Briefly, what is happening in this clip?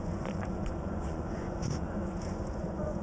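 Steady low hum inside a truck cab.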